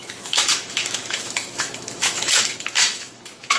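Clear plastic wrapping crinkling and crackling in irregular sharp bursts as it is pulled off a small plastic toy pony figure.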